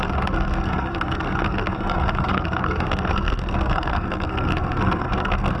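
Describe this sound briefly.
Motorcycle engine running steadily at cruising speed, with wind rushing past the microphone.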